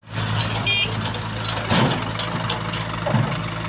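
Sonalika DI 60 RX tractor's diesel engine running steadily. A short high beep sounds about a second in, and a loud thud comes about two seconds in, with a smaller one near the end.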